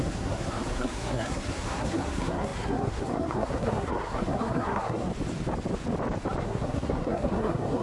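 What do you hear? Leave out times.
Qiantang River tidal bore breaking along a river embankment: a steady rush of churning water, with wind buffeting the microphone.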